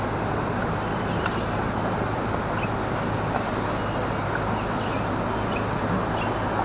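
Steady outdoor background hiss with a low hum, and a few faint, short bird chirps scattered through it.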